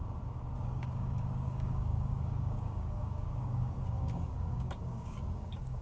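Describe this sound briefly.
2006 Ford Mustang GT's 4.6-litre V8 exhaust, running through a Pypes off-road X-pipe and Magnaflow axle-back mufflers, heard inside the cabin while driving: a steady low drone.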